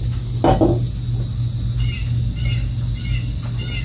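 Rural outdoor ambience: a steady high insect drone, with short high chirps repeating in small groups from about halfway through. There is one brushing thump about half a second in.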